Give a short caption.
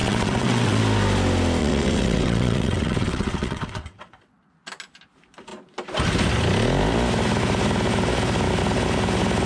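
Tecumseh 5 hp single-cylinder engine of a Craftsman single-stage snowblower running, its speed rising and falling.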